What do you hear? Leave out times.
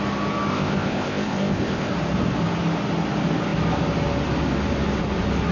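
A steady low mechanical hum over continuous outdoor noise.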